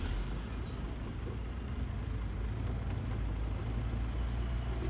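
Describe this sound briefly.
Heavy diesel earthmoving machinery running with a steady low rumble.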